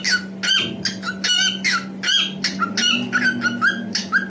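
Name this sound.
cockatiel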